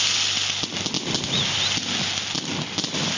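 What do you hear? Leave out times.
Aerial fireworks bursting overhead: a dense, continuous crackling packed with many sharp pops.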